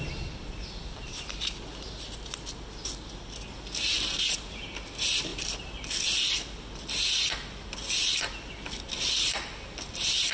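Steel baler twine knife rubbed back and forth on abrasive paper on a workbench, sharpening its edge and scraping off the paint. After a few light clicks, a run of about eight rasping strokes begins about three and a half seconds in, roughly one a second.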